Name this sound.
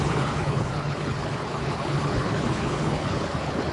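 tractor engine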